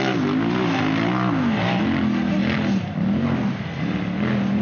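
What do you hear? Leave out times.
Rock bouncer buggy engine under hard throttle, revving up and down over and over as it claws up a rocky hill climb.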